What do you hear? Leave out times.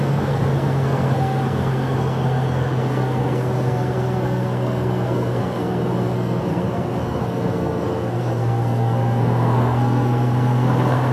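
Motorcycle engine running at a steady cruising speed with wind and road noise.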